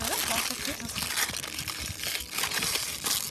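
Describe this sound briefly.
Foil blind-bag packaging crinkling as hands squeeze and tug at it, the bag not giving way.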